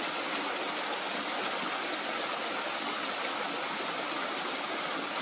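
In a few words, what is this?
stream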